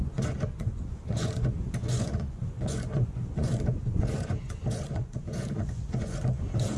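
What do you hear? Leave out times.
Small metal tool clicking against the nut and spindle of a wiper arm as it is tightened down.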